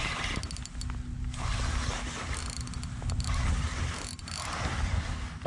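Spinning reel being cranked steadily to wind in a hooked octopus: a continuous mechanical winding with a few sharp clicks.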